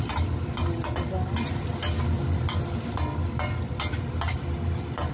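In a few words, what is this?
wok stirring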